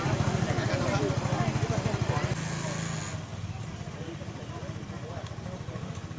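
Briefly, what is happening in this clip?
Several people talking at the scene over a steady low engine hum with a rapid even pulse.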